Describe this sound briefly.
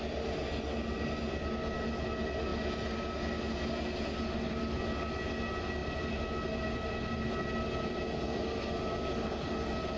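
Airliner engines running without a break.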